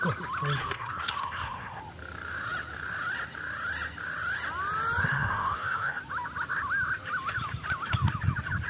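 Wild birds calling in the forest canopy: many quick chirping and whistling calls overlapping throughout, joined near the end by deeper low calls.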